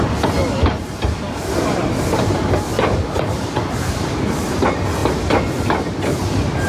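Narrow-gauge steam train running along the track: a steady rumble with irregular sharp metallic knocks and clanks, two or three a second, from the wheels and running gear on the rails.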